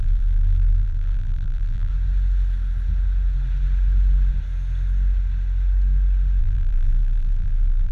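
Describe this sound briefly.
Outboard motor of a small fishing boat running steadily at cruising speed, a constant low drone heard from the bow.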